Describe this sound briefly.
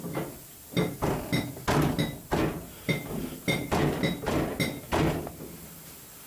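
Laundry being pushed by hand into the drum of a 1978 Candy 137 front-loading washing machine, with a run of irregular knocks and short metallic clinks from the drum and open door.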